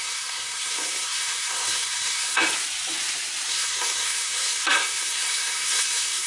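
Sliced onions sizzling in ghee and oil as they are sautéed down to soften, stirred with a wooden spatula in a nonstick pan. Twice, a couple of seconds apart, the spatula knocks sharply against the pan.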